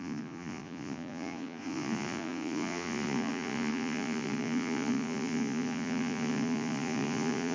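Lifted mud bog truck's engine revving up and down, then held at high, steady revs from about two and a half seconds in as the truck drives through the dirt pit.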